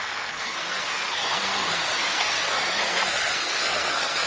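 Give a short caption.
Shallow water rushing and splashing down a small waterfall over calcium-carbonate rock, close to the microphone.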